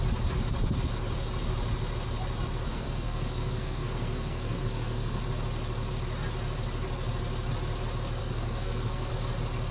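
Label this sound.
crane engine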